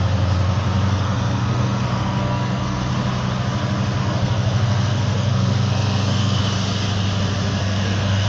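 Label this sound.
diesel locomotive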